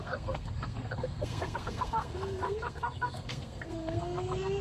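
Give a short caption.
A flock of chickens clucking.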